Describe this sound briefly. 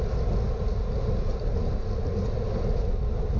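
Steady wind rush on a bicycle-mounted GoPro's microphone while riding at race speed, with tyre and road noise underneath.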